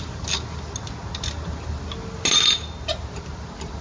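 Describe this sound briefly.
Ratchet with a 7 mm hex-bit socket being worked on a brake caliper guide pin.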